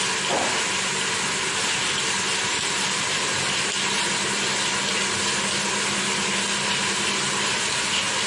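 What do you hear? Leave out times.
Food frying in a pot with a steady sizzle, broken by a few light clicks and scrapes.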